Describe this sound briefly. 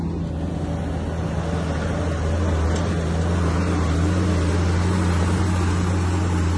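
Heavy diesel engine of a Komatsu bulldozer running steadily as the machine works, with a constant low engine note.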